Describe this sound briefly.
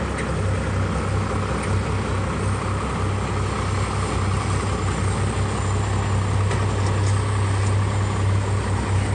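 Engine of a Teledyne Princeton D-5000 truck-mounted forklift running steadily as it carries and lowers a pair of one-ton limestone quarry blocks.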